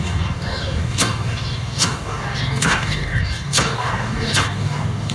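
Kitchen knife chopping green vegetables on a thick wooden chopping board: six sharp knocks of the blade striking the board, about one a second, over a steady low hum.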